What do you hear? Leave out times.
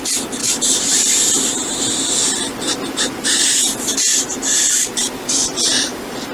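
Pencil scratching on sketchbook paper in quick, irregular strokes.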